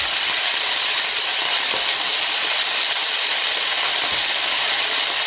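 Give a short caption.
Pork and king oyster mushroom sizzling on a round Korean barbecue grill plate: a steady, even hiss of fat frying. A few faint clicks come from metal tongs touching the plate as the meat is turned.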